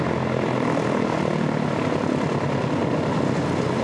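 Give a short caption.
The four Wright R-3350 eighteen-cylinder radial engines of a Boeing B-29 Superfortress running at low taxi power, propellers turning.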